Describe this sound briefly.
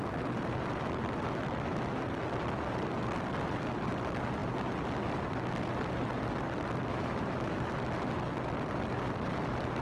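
Cabin noise of a Cirrus SR22T in flight: its turbocharged six-cylinder engine and propeller running at steady power under the rush of air, a constant loud drone with a steady low hum that never changes.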